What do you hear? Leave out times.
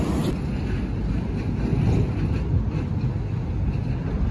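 Wind rumbling on the microphone over the hum of road traffic, a loud, uneven low rumble.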